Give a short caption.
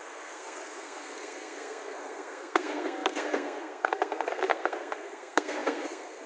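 Aerial fireworks shells bursting.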